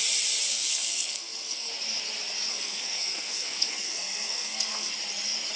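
Steady high-pitched insect drone from the surrounding forest. It is louder for about the first second and a half, then carries on evenly with faint regular pulsing.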